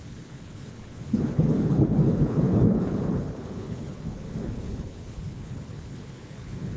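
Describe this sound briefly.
Heavy rain falling steadily, with rolling thunder.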